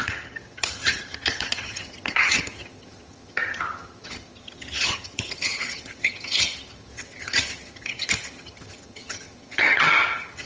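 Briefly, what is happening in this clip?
Sticky glitter slime handled by hand: pulled from a plastic container and stretched, in scattered short bursts of sticky tearing and clicking.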